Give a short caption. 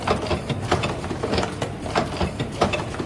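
Automatic disposable medical mask production machine running: a dense, rapid clatter of many small clicking and knocking mechanisms.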